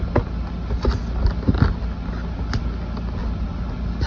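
Handling noise as a phone box is being unboxed: a handful of light taps and clicks scattered over a steady low hum.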